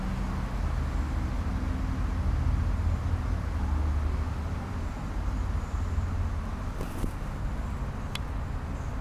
Av. Dom Pedro II - Castelo Branco, João Pessoa - PB, 58013-420, Brasil - Pátio Rádio Tabajara - PK
Rádio Tabajara da Paraíba. Gravado em dia CAVOK; Local sem pessoas utilizando TASCAM DR-05, microfone do gravador Stereo.